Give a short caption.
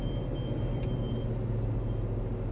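A truck's engine running at low speed in slow traffic, heard inside the cab, with a faint steady high-pitched squeak over it and a couple of light clicks. The engine rumble swells.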